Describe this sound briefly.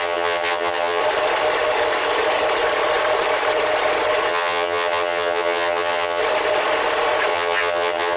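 Metal scraper scraping and knocking on the burner of a commercial wok range, loosening grime that has been soaked soft, with short scrapes and clicks now and then. Under it runs a steady mechanical whir with a constant hum.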